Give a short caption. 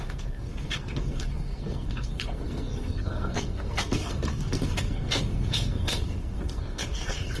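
Close-up eating sounds.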